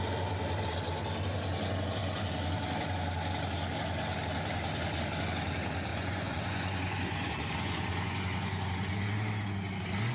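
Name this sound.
car engine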